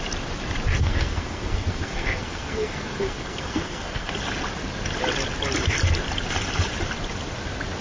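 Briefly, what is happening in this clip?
Shallow water sloshing with small splashes as a fish thrashes in a muddy puddle at the water's edge, with low wind rumble on the microphone.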